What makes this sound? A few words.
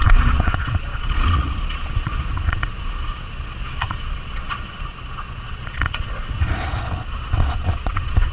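rock crawler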